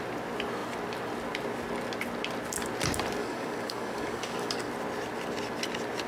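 Light ticks and taps of small hand tools and metal parts being handled while a cassette deck is taken apart, with one sharp click about three seconds in and a metallic clatter starting at the very end, over a steady low hum.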